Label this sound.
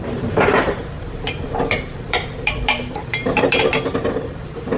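cutlery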